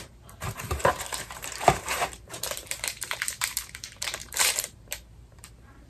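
Packaging crinkling and rustling as it is handled, a run of small irregular crackles and clicks that stops about four and a half seconds in.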